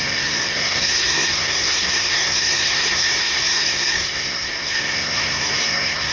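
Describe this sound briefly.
Vertical band saw running with its blade cutting through a wooden cricket bat blank, a steady hissing noise.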